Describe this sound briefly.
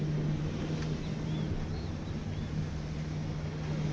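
A steady low engine drone, one constant hum running evenly throughout over a bed of outdoor noise.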